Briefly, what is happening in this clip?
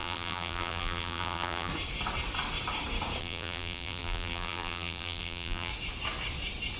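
Insects trilling in a steady, high chorus.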